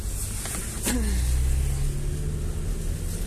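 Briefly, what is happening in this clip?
Cabin noise of a GAZ-A68R52 GAZelle City minibus under way: a steady engine and road rumble.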